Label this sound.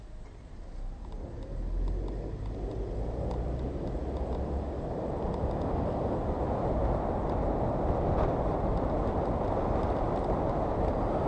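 wind noise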